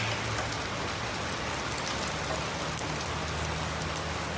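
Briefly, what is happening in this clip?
Steady rain falling on pavement and grass, with scattered sharper ticks of single drops.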